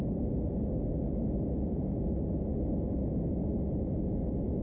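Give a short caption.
Steady cabin noise of an Airbus A320neo climbing out after takeoff, heard from a window seat beside its Pratt & Whitney PW1100G geared turbofan. A deep, even noise with a faint steady whine above it.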